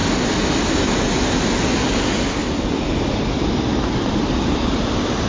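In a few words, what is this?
dam spillway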